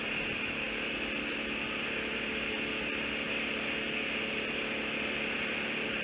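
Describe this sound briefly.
Steady machine-like drone.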